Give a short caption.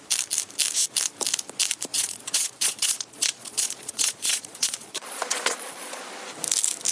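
Clear slime squelching softly with scattered small clicks as hands press it in a bowl.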